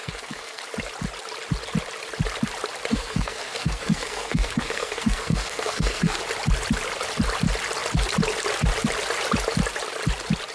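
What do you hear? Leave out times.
Running water fading in.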